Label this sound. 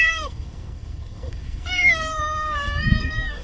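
cat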